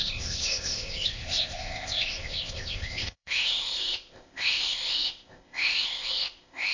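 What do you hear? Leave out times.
Birds calling in several separate takes: a run of sharp clicks.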